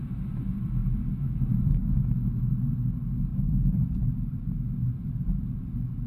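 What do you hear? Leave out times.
BMW E46 driving along at a steady cruise, heard from inside the cabin: a continuous low rumble of engine and tyre noise that swells and eases slightly.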